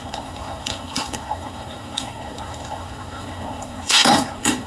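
K'nex rod-shooting replica rifle: a few light plastic clicks, then about four seconds in a loud, sharp snap of the firing pin with a quick rattle and a smaller click after it, as the gun fires.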